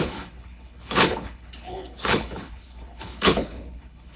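Chef's knife chopping ginger on a plastic cutting board: five sharp knocks of the blade on the board, about one a second.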